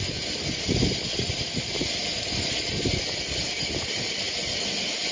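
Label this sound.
train horn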